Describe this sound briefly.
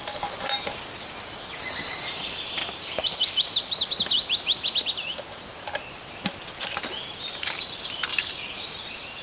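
Woodland birdsong.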